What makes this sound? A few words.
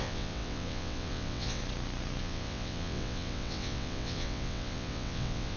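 computer mouse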